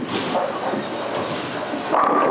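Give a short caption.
Track Archetype Hybrid bowling ball landing hard on the lane just after release, rolling down it.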